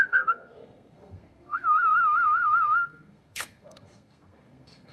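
A person whistling: two short whistled notes at the start, then a warbling whistle of about a second and a half with a quick, even wobble in pitch, followed by a single sharp click.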